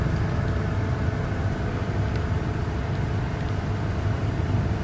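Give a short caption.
Steady low rumble of a car driving, heard from inside the cabin: engine and tyre noise on the road, with a faint steady hum above it.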